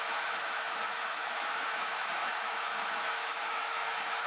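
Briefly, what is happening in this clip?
Spindle of a home-built CNC router running steadily as its bit carves into cherry, a continuous whine with a steady hum and a high whistle that comes and goes.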